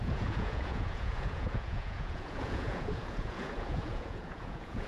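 Wind buffeting the microphone over the steady rush and splash of water along the hull of a Hobie Wave catamaran sailing fast through chop.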